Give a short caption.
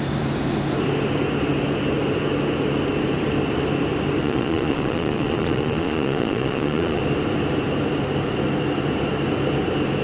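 CNC lathe running, its spindle turning a metal shaft while the tool takes a turning cut.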